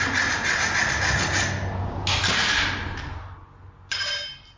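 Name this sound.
hacksaw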